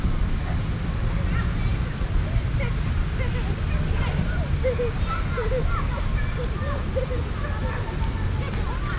北屯公園, Beitun Dist., Taichung City - Walking in the Park
Walking in the Park, traffic sound, Childrens play area, Binaural recordings, Sony PCM D100+ Soundman OKM II
Beitun District, Taichung City, Taiwan